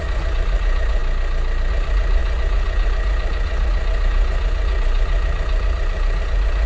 On the street. The sound of a tractor passing by and vanishing in the silence of the village. Then a post car arrives and stands with running engine while the postman empties the mail. Finally the car drives away.
Hupperdange, Traktor und Postauto
Auf der Straße. Das Geräusch von einem Traktor, der vorbeifährt und in der Stille des Tals verschwindet. Dann kommt ein Postauto und bleibt mit laufendem Motor stehen, während der Postbote den Briefkasten leert. Schließlich fährt das Auto davon.
Hupperdange, tracteur et camionnette des postes
Sur la route. Le bruit d’un tracteur qui passe et disparait dans le silence du village. Puis une camionnette des postes arrive et s’arrête moteur allumé pendant que le facteur vide la boite aux lettres. Enfin, la camionnette redémarre.
Hupperdange, Luxembourg, 13 September 2011